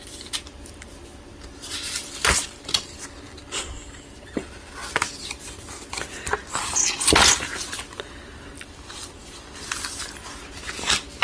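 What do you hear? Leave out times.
Paper booklet pages rustling and crinkling in short, scattered bursts as a cat paws and mouths them.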